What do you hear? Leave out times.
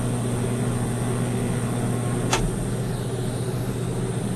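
TIG welding arc on the steel control-yoke tube: a steady hiss over the welder's hum.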